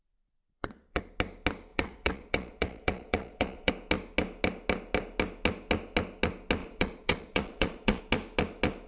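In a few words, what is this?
chisel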